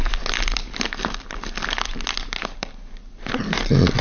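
Crinkling and crackling of packaging being handled, a dense run of small crackles that thins briefly about one and a half seconds in.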